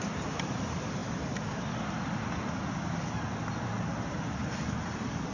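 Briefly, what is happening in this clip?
Steady road traffic noise: a continuous low rumble of passing cars at an even level, with a few faint ticks.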